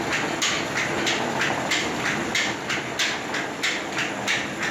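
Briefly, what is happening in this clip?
Mewar belt-driven flour mill (chakki) running while grinding wheat, a steady mechanical noise with a rapid, regular clatter.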